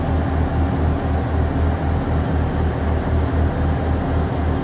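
Class 158 diesel multiple unit 158716 idling at a standstill: a steady diesel engine throb that pulses about five times a second.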